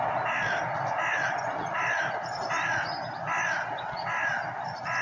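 A crow cawing seven times in an even series, about one caw every three-quarters of a second, over a steady background hum.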